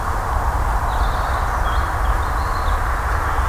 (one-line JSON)
{"title": "Pontop Pike transmitting station, County Durham, UK - Pontop Pike transmitting station", "date": "2016-08-24 20:15:00", "description": "Recording on lane leading to Pontop Pike transmitting station. Facing North into field with cows, farting. Bird in bush opposite and other birds sounds. Recorded at sunset on Sony PCM-M10", "latitude": "54.87", "longitude": "-1.77", "altitude": "297", "timezone": "Europe/London"}